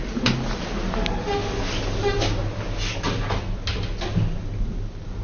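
A sharp knock at the start, then clicks and rattles as the Schindler elevator's sliding doors open.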